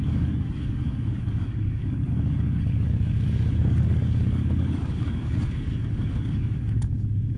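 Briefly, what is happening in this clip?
Motorcycle engine running steadily at low riding speed, heard from on the bike itself, with the engines of other motorcycles in a slow-moving group ride around it. The engine note swells a little a few times.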